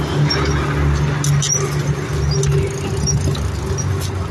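Bicycle being ridden, with a small high squeak repeating at an even pace about once a second, a few sharp clicks and rattles, and a steady low hum underneath.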